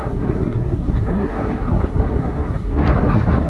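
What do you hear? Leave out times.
Wind buffeting the microphone: a steady low rumble that swells and eases, with a few short knocks and rustles scattered through it.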